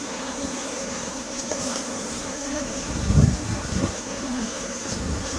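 A crowd of Africanized honeybees buzzing steadily around an opened hive, disturbed by frames being shaken for sampling. A brief low thump sounds a little past halfway.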